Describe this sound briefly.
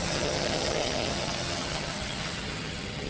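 Grob G120TP's turboprop engine running at taxi power as the aircraft rolls past and away.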